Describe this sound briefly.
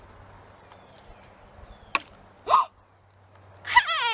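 An egg knocked against a head.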